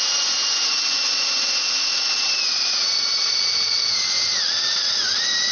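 Cordless drill with a small bit boring a pinhole through a metal can held in a vise. The motor whine holds steady, then sags in pitch in steps and dips briefly twice near the end as the bit bites under load.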